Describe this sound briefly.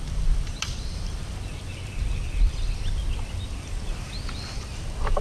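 Steady low rumble of water moving past a Hobie pedal kayak's hull as it travels, with a few sharp clicks and faint bird chirps.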